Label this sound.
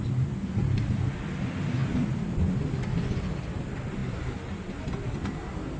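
hand tools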